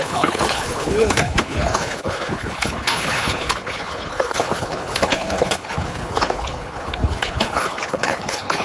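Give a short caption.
Skateboard wheels rolling on smooth concrete, with many sharp clacks of boards popping, landing and slapping the ground.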